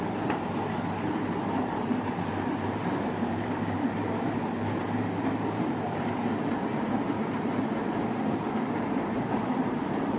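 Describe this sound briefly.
4-foot spindle veneer peeling lathe running, turning a log on its spindle chucks against the peeling knife: a steady, loud machine noise with no pauses.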